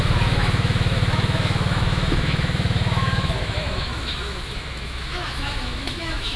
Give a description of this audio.
in the park, Traffic sound, Children's play area